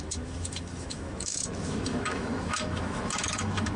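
Ratchet clicking in short runs as the engine oil drain plug is tightened, only lightly because it seats on an aluminium sealing washer. A few single sharp ticks, with a quick run of clicks about one and a half seconds in and another near the end.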